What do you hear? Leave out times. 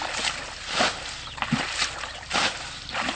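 Muddy pond water splashing again and again as a bucket scoops and throws it and feet and hands churn the shallows.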